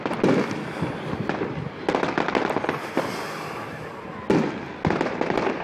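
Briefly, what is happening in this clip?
Fireworks display.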